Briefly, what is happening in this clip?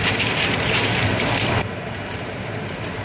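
A lining sheet being pulled off its roll, torn and crinkled into a metal sheet pan.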